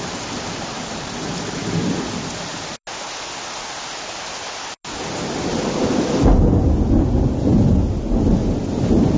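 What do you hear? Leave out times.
Heavy rain falling steadily in a thunderstorm, with rolling thunder.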